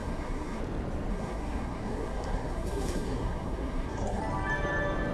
tokyo, airport, terminal 1
in the airports departure duty free zone, then entering and driving with the internal gate shuttle train
international city scapes - social ambiences and topographic field recordings
22 August 2010, ~17:00